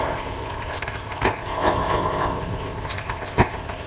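Clay brick extruding machine running, its chain drive and conveyor rollers turning with a steady whine and a few sharp clicks and knocks.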